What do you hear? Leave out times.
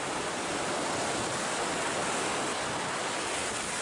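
Sea surf foaming and washing around the legs of someone wading through shallow water over a coral flat, a steady rushing noise with wind buffeting the microphone.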